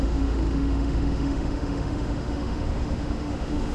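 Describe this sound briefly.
MAN Lion's City LE Ü city bus with its D0836 EEV six-cylinder diesel and ZF Ecolife automatic gearbox, heard from inside the passenger area ahead of the rear axle. A steady low rumble, with the engine note rising, holding and dropping several times as the bus drives.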